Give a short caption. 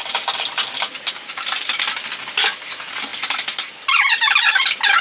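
Irregular clicks, taps and scrapes of a 4-foot LED shop light fixture and its screws being handled and fastened to a ceiling box.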